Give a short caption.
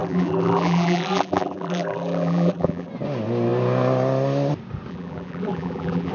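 Subaru Legacy rally car's flat-four engine accelerating hard through the gears, its pitch climbing and dropping back at each shift, with throttle blips on braking as it passes close several times.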